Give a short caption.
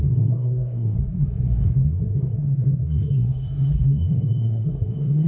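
Car engine running with a deep, steady rumble heard from inside the cabin. Its pitch dips and rises a few times as the car creeps forward in slow traffic.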